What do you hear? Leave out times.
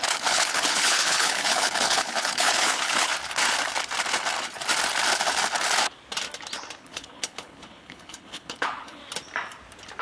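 Aluminium foil crinkling and crackling loudly as it is folded and pressed around a food parcel, in long stretches after a quieter start.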